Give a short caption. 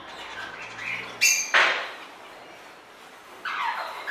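Birds calling.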